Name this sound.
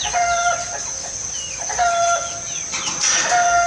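lorikeet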